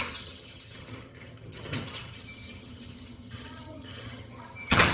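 A door knocking shut with one loud, sharp bang near the end, after a smaller knock about two seconds in and faint household sounds.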